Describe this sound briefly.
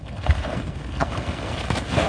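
Hands digging and scooping through wet mud and shallow muddy water, feeling for fish, with irregular squelches and splashes.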